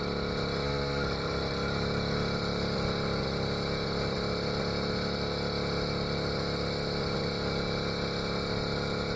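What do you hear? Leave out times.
80cc two-stroke bicycle engine kit running while riding, a steady buzz at cruising revs.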